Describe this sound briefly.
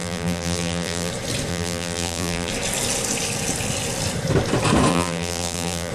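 Kitchen faucet running steadily onto a trumpet and into a stainless steel sink as the brass and its slides are rinsed under the stream.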